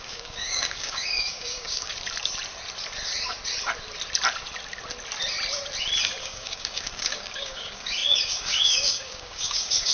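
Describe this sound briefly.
Small birds chirping and twittering again and again in short calls over a quiet outdoor background.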